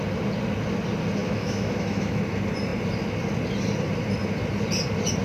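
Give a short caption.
Battered banana slices deep-frying in hot oil in a wok.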